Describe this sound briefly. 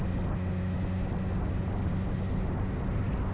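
Motorcycle engine running on the road with wind rushing past, its pitch climbing slowly as the bike picks up speed.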